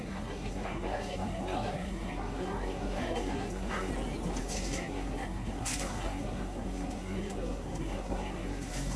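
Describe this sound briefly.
Many people chatting at once, an overlapping babble of voices over a steady low hum.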